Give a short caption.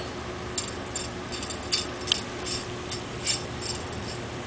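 Two cats licking soft food off a metal spoon on a tile floor.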